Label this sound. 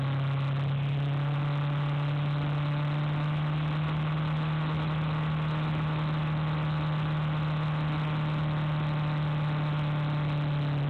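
engine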